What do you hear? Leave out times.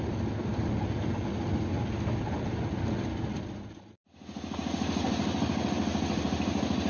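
Mitsubishi L300 pickup driving, heard from inside the cab: its engine runs steadily over cab and road noise.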